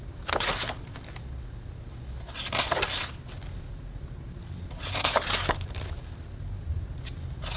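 Pages of a hardcover photobook being turned by hand, four paper rustles about two and a half seconds apart.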